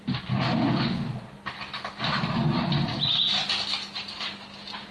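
Aluminium foil wrapper of a block of fresh yeast crinkling as it is handled and opened, in two bursts of crackling of about a second and a half each.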